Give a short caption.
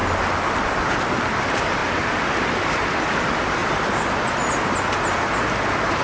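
Outdoor ambience.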